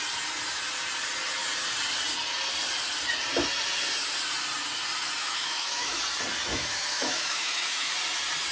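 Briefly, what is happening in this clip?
Electric angle grinder running steadily, its disc grinding a small steel part with an even, high hiss.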